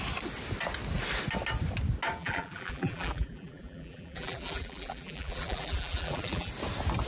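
Soft clicks and scrapes of a spoon scooping butter from a small plastic tub, with a sharper click near the end as the butter is dropped into the frying pan.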